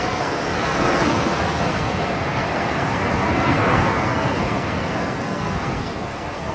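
Ocean surf: a continuous rush of waves breaking and washing ashore, swelling louder near the middle and easing near the end.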